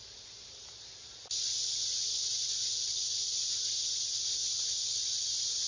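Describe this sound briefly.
Cicadas buzzing.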